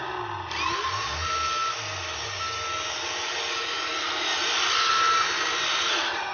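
Road Rippers Vault Buster toy monster truck running across carpet with a whirring drive. A short high squeak comes about once a second, four times, the squeaking the owner says means it needs oil.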